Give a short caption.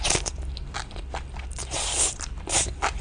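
A person crunching and chewing fried vegetable skewers: many short, sharp crisp bites scattered irregularly throughout.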